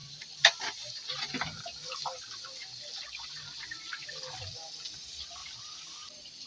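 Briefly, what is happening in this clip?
Tap water running and splashing into a plastic basket while hands rub and rinse a plastic-wrapped bundle, with crinkling and small knocks throughout.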